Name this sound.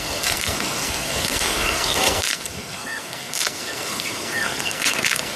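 leaf picking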